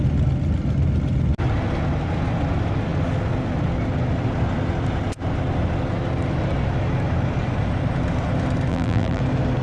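Idling vehicle engines: motorcycles at first, then a semi truck's engine idling as a steady low drone. The sound drops out briefly twice, about one and a half and five seconds in.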